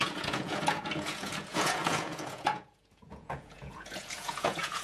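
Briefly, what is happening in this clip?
Water sloshing and splashing in a stainless-steel sink as plastic computer-case parts are scrubbed and wiped in soapy water, in two stretches with a brief pause between.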